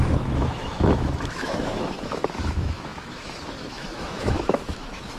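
Wind buffeting the microphone in gusts, with a few short knocks.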